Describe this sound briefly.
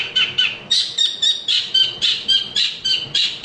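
Long-tailed shrike singing.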